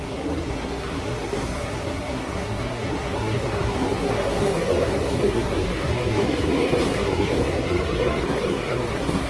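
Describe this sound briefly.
Electric metro trains at a station: a train pulls out, its traction motors whining under the rumble of the wheels.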